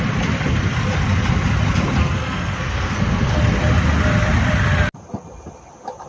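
Renault Triber driving slowly over a rough dirt track, heard from inside the cabin: engine and heavy low road noise from the tyres and suspension on loose stones. About four and a half seconds in it cuts off abruptly to much quieter outdoor sound with a few faint clicks.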